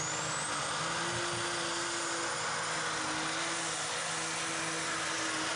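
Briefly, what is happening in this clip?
Super stock pulling tractor's methanol-fuelled, turbocharged engine running hard while hauling the weight sled.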